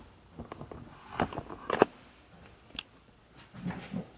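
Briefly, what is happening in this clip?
Handling noise as a dried gourd banjo body is set down and shifted on a soaked goat hide on a wooden workbench.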